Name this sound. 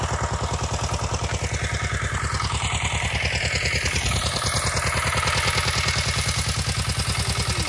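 tractor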